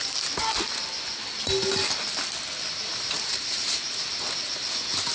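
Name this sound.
cracks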